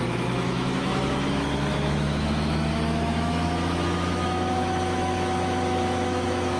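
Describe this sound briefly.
Large diesel generator set starting.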